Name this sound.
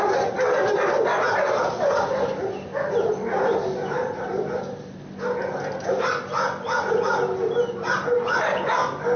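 dogs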